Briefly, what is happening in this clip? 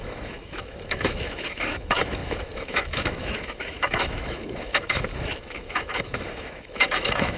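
Skis scraping and hissing over snow during a downhill run.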